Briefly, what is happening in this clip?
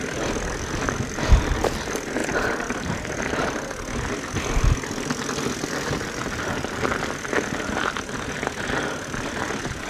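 Riding noise from a mountain bike heard through a handlebar-mounted action camera: a steady rush of wind and tyres rolling over the road.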